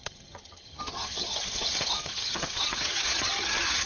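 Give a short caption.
Spinach and chopped garlic stir-frying in hot oil in a steel wok.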